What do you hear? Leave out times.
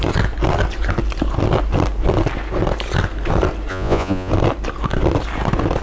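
Crushed ice being bitten and chewed close to the microphone: a dense, continuous run of sharp, irregular crunches.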